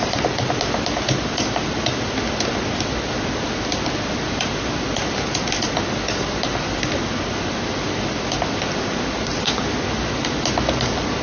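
Small plastic clicks from a Canon EOS 650D's control buttons being pressed. A quick run of presses comes in the first second or so, then scattered single clicks, faint against a low hiss.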